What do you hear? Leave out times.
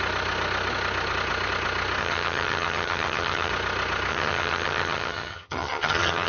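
Small electric motor running steadily.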